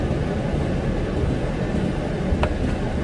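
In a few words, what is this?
background noise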